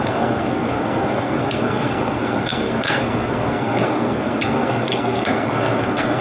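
King crab shell being cracked and broken apart by hand: a series of short, sharp cracks and snaps at irregular intervals, the loudest two about two and a half seconds in.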